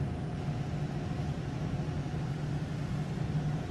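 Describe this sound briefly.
Steady low hum and rush of background noise with a faint constant tone, unchanging throughout; no distinct knocks or clanks stand out.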